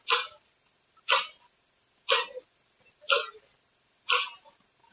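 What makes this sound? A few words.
clock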